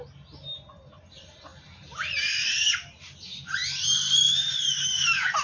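A young child shrieking in two long, high-pitched squeals. The first comes about two seconds in. The second, about three and a half seconds in, is longer and louder, rising and then falling in pitch.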